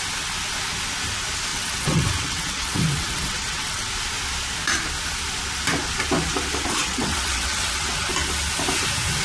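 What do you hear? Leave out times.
Chopped bitter gourd sizzling as it fries in a metal kadai, with a perforated metal spatula scraping and clinking against the pan as it is stirred.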